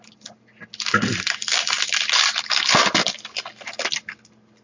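Plastic crinkling and rustling as trading cards in clear plastic sleeves are handled, starting about a second in and stopping just past four seconds, with one sharp snap near three seconds, the loudest sound.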